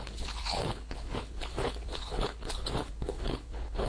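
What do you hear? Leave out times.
A mouth chewing shaved ice.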